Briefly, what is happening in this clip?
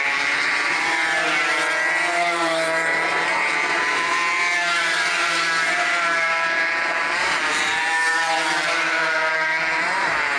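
Several two-stroke racing motorcycles revving hard as they pass close by one after another. Their engine notes overlap and keep rising and falling in pitch.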